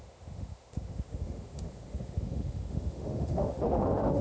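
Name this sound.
wind noise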